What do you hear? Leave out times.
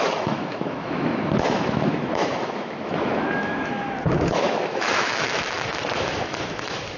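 Consumer fireworks artillery shells going off.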